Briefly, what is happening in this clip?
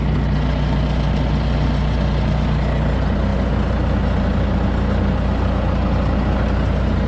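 Bobcat S250 skid steer's turbocharged diesel engine running steadily.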